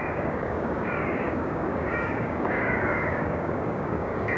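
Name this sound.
crow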